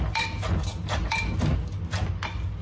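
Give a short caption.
Wooden pestle pounding green papaya salad in a large clay mortar.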